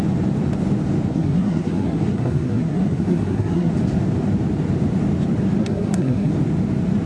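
Steady cabin noise inside a Boeing 737-400 descending on approach with its flaps extended: an even rush of air mixed with the drone of its CFM56 engines, heard from a window seat over the wing.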